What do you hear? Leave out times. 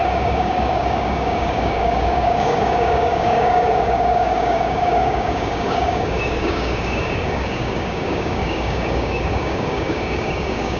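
Inside a MARTA rapid-transit rail car running along the track: a steady rumble of wheels and car body, with a few faint clicks.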